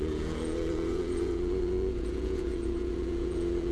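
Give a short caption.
Kawasaki Ninja ZX-10R's inline-four engine running under way at low speed.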